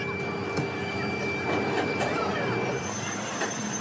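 Steady workshop machinery noise with thin whining tones, and a few sharp metallic clinks from a heavy steel beam and its lifting chains as it is moved.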